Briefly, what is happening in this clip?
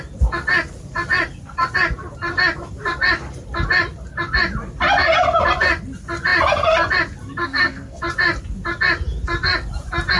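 Farmyard chickens: hens clucking in short rapid notes throughout.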